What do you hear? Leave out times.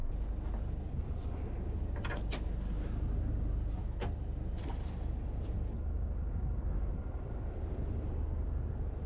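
Small fishing boat under way: the engine running steadily with hull and water noise and occasional knocks and rattles in the wheelhouse.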